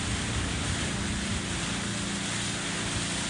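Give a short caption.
Motorboat engine running steadily at speed over a constant rush of water.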